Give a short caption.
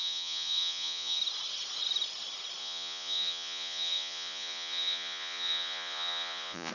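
A cricket chirping faintly.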